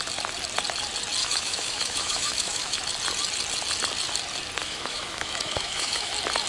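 Steady rain falling on the water, with scattered sharp ticks of single drops.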